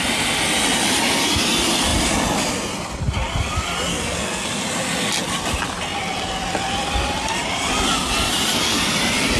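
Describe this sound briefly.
Traxxas TRX-4 Defender RC crawler driving on asphalt: the whine of its electric motor and gears rises and falls in pitch with the throttle over the rumble of its tyres.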